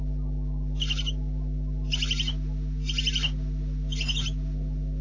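Barn owl owlets' rasping, hissing begging calls: five short hisses about a second apart. A steady electrical hum runs underneath.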